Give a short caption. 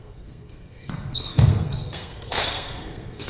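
Badminton rally: rackets striking the shuttlecock with sharp clicks, court shoes squeaking briefly on the wooden floor, and players' footfalls.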